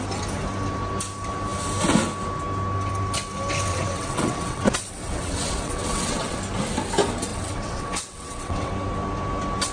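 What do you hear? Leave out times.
Scrap steel pieces clanking and clinking as they are tossed and shovelled into a steel wheelbarrow, in irregular sharp clanks, over a steady background hum.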